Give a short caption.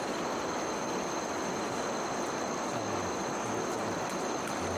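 Steady rush of a fast-flowing river, with a continuous high insect drone over it.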